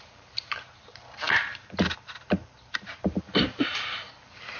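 Hands handling Pokémon trading cards and an opened booster pack wrapper: a series of light taps and clicks, the sharpest about one and a half seconds in, with soft rustling of cards and wrapper near the end.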